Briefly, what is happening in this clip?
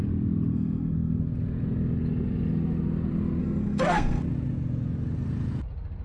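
Motorcycle engine running steadily in slow traffic.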